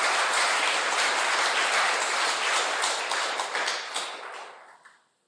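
Audience applauding, loud at first, then dying away about four to five seconds in.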